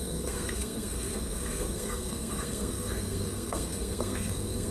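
Wooden spatula stirring thick sago pearls cooking in a pan, heard as faint soft scrapes and a few light clicks, over a steady high-pitched hum.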